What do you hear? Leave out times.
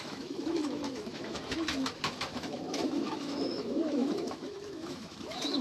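A flock of domestic pigeons, Turkish başka breeds, cooing steadily with many overlapping low calls.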